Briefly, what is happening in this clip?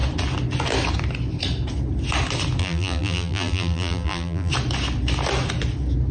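A short deck of playing cards being shuffled by hand as a steady patter of soft card clicks, with cards dealt one at a time onto a cloth mat. A few louder snaps stand out along the way.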